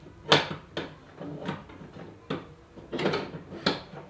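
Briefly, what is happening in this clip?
Irregular knocks, clinks and rustles of a metal wire rack being handled and fitted onto a wire grid wall panel, with things being set down on a wooden desk.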